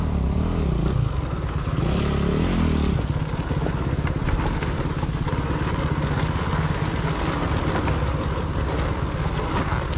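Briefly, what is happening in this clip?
Dirt bike engine running steadily as the bike is ridden.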